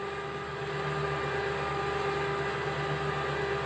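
Harbor Freight electric winch motor running steadily with a constant whine. It turns a chain-driven cross shaft that winds the trailer's jack legs out.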